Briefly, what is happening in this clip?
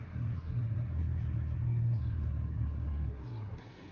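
A car engine running close by.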